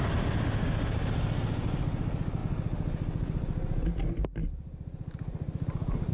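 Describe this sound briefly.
Small scooter engine idling.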